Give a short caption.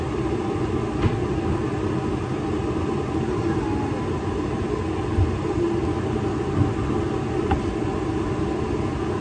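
A steady low hum and rumble of kitchen machine noise.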